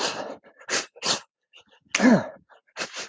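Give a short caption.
A man's sharp, hissing exhalations timed to his punches, knees and kicks during a kickboxing combination: about a dozen short bursts of breath.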